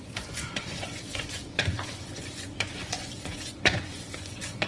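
Seasoned Saumagen filling being mixed in a bowl: a faint, irregular wet crackle with a few sharp knocks, the loudest about two seconds in and near four seconds.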